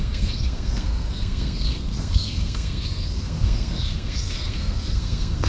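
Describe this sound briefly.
Many small birds chirping in quick, scattered calls over a steady low rumble, with footsteps on the path.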